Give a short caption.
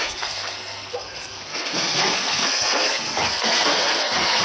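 Pool water splashing and churning from a child's flutter kicks on a kickboard, in two stretches with a brief lull between.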